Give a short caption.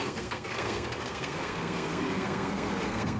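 Natural-gas automated side-loader garbage truck running while its arm lifts, dumps and lowers a wheeled trash cart: a hydraulic whine rises and falls over the engine hum.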